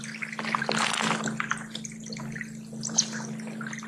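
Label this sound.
pond water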